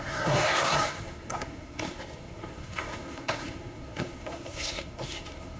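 Sliding paper trimmer's cutting head drawn along its rail, the blade rasping through black cardstock in one stroke about a second long, followed by a few light clicks and rubs.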